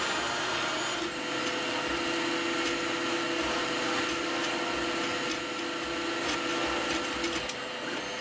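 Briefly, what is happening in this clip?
Anycubic i3 Mega 3D printer running a print.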